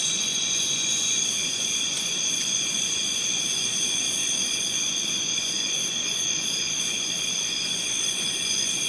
Iracambi - dusk
recorded at Iracambi, a NGO dedicated to preserve and grow the Atlantic Forest
Muriaé - MG, Brazil, 28 January 2017